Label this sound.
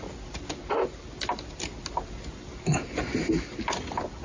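handling noise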